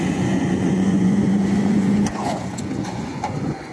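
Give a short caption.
A 4x4's engine revving.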